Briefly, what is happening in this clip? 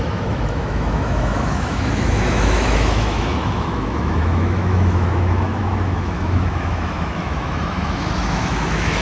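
City street traffic.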